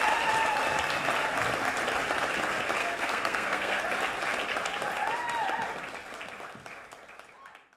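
Audience applauding, with voices calling out over the clapping. The applause fades out near the end and gives way to silence.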